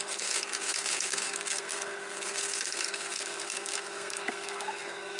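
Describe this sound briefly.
Clear cellophane wrap crinkling and crackling in bursts as it is gathered and handled by hand, over a steady faint hum.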